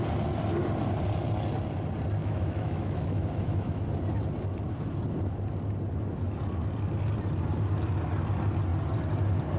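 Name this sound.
race car engine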